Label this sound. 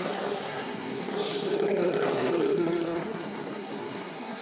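vehicle engine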